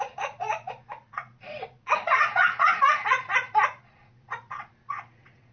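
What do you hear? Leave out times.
A young boy in a fit of laughter.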